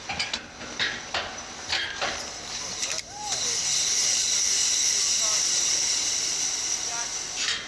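Slingshot thrill ride being readied for launch: a few sharp metallic clicks and clunks early on, then a steady high hiss for about four seconds that cuts off suddenly near the end.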